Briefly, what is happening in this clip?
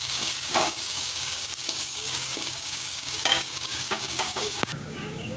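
Egg noodles frying in a hot metal wok, sizzling, while a metal spoon stirs and scrapes them against the pan in repeated strokes.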